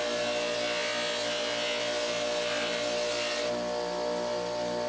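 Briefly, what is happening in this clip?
Bench buffer motor running steadily with a constant hum, its cloth buffing wheel hissing against the blade of a Schrade Old Timer folding knife being polished.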